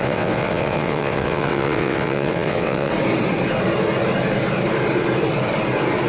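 Handheld butane torch flame running with a steady hiss as it is played over a wet acrylic pour, heating the paint to bring cells up to the surface.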